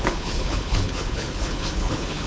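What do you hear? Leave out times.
Steady low rumble and hiss of the wood-fired furnace under a large steaming halwa wok.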